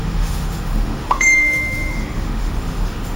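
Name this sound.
ding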